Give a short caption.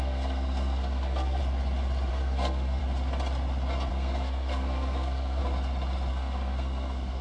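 A large truck's engine running steadily and loudly close by, with a deep low hum.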